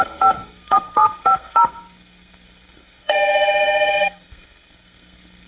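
A telephone's touch-tone keypad being dialled: seven short two-tone beeps with button clicks, three and then four in quick succession. Then a telephone ring tone sounds once for about a second.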